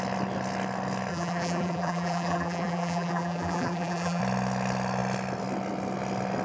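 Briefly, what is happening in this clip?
Chamberlain Super 70's GM 3-71 two-stroke diesel engine running steadily at full throttle, labouring as it drags a weight-transfer pulling sled.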